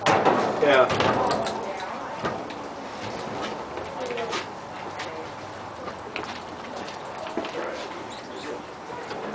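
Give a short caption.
Background chatter of several people, with occasional knocks and clatter of equipment being handled.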